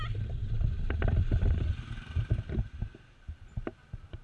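Wind buffeting the microphone during a bicycle ride, with rattles and knocks from the bicycle rolling over a rough concrete lane. The wind rumble eases after about two seconds, leaving the scattered knocks and clicks.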